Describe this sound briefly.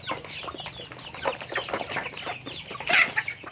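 A flock of domestic chickens clucking and calling continually while they peck at feed, with a few louder sharp calls standing out.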